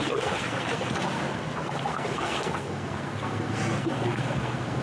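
Steady outdoor wind-and-water ambience, with faint scattered rustles. A low hum comes in about three and a half seconds in.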